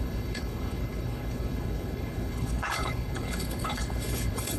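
Light metallic clinks and ticks of a wrench and locking pliers on a strut top-mount nut as it is worked loose, the loudest a short clatter about three seconds in, over a low steady background noise.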